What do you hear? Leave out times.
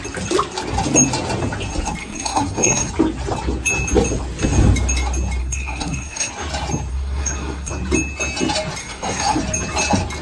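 Cow-barn sounds as a cow's udder is wiped with a cloth before hand milking: scattered knocks and rustling, with farm animals heard.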